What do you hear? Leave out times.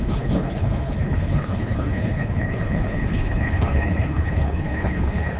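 DB ICE 1 high-speed train running, a steady low rumble of the train in motion.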